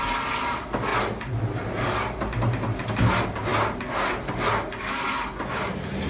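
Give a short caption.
Motors and gantry of a computer-controlled flatbed plotting and cutting table as its head travels over paper, whirring in short, irregular runs with clicks and a faint high whine.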